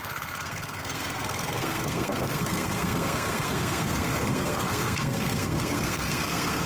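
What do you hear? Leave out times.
Motorcycle engine pulling away and picking up speed.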